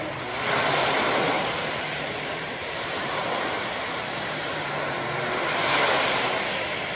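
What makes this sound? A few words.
ocean waves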